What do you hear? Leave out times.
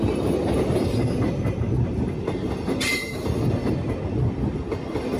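Passenger train arriving behind a Taurus electric locomotive.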